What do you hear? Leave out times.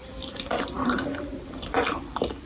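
Close-up mouth sounds of a person eating roti with matar paneer: soft, irregular wet chewing with lip smacks and clicks.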